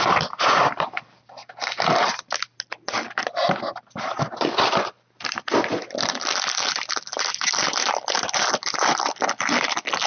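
Gold foil wrapper of a 2014-15 Panini Gold Standard basketball card pack being torn open and crinkled, in irregular crackling bursts with short pauses.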